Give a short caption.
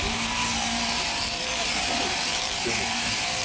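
Electric sheep-shearing handpiece running steadily, a constant buzz with the hiss of the cutter.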